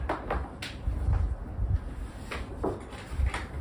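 Handling noise while guitar cables are plugged into small battery practice amps and the amps are set up: a few sharp clicks and dull low thumps, spread unevenly.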